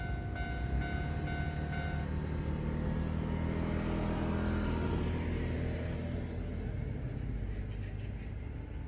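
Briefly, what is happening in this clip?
A ten-car Kintetsu electric train (8400 series and 9020 series units coupled) passing close by at a level crossing.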